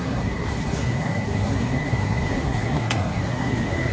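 Steady low rumble of store background noise picked up by a handheld phone being carried along a shop aisle, with a thin steady high whine throughout and a single sharp click about three seconds in.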